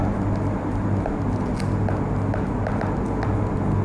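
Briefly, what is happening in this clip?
Light, irregular clicks and taps of a stylus on a tablet screen as words are handwritten, over a faint steady low hum.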